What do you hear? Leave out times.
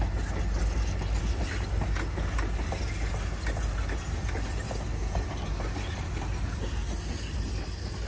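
Reading Blue Mountain and Northern passenger coaches rolling slowly past, a steady low rumble with scattered clicks and clanks from the wheels and running gear.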